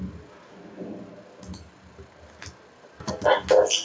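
Clicking at a computer: a few faint scattered clicks, then a quick run of louder clicks in the last second.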